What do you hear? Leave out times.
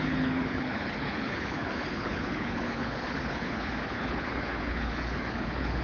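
Steady urban road traffic on a busy avenue.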